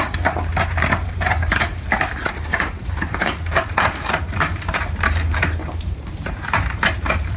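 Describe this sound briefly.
A kitten clawing and scratching at a corrugated cardboard scratcher pad: a run of quick, irregular scratchy rasps and clicks, over a faint low hum.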